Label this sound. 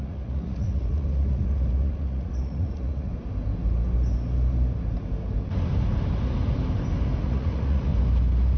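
car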